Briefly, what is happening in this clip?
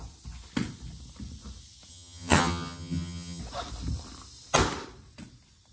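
A series of sharp knocks and thunks from a mallet pounding solid oak floor boards tight and striking a pneumatic flooring nailer to drive nails.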